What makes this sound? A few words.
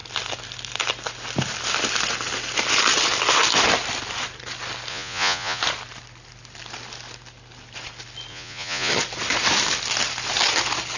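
bubble wrap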